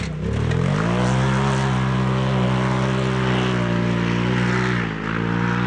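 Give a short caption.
Off-road rally vehicle's engine at high revs as it accelerates away.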